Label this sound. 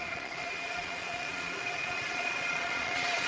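electric train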